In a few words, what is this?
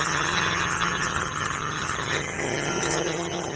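car exhaust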